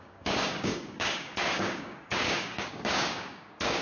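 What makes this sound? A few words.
firecracker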